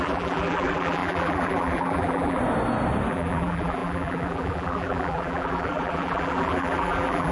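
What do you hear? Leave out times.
Road traffic on a multi-lane city road: cars and vans passing, with steady tyre and engine noise.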